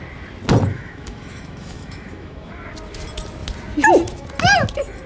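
A single thud about half a second in, then a young child's high-pitched whooping cries, two short ones near the end, each rising and falling in pitch.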